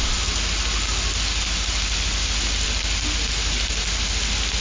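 Onion-tomato masala with spice powders sizzling steadily in oil in an open pressure cooker as it is stirred with a wooden spatula, with a few faint ticks.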